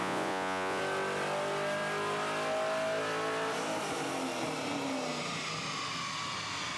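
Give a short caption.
2010 Camaro SS 6.2-litre V8 through prototype long-tube headers and exhaust, making a full-throttle run on a chassis dyno.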